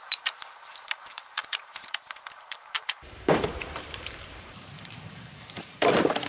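Thin sawmill slabs of wood being set down on a stacked pile, knocking wood on wood. A loud knock at the start is followed by a run of small light clicks and ticks, another knock about three seconds in, and a quick cluster of louder knocks near the end.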